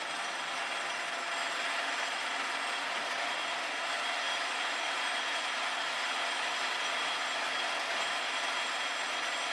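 Davenport Model B multi-spindle automatic screw machine running steadily, a dense, even mechanical noise of its gears and mechanisms with no breaks.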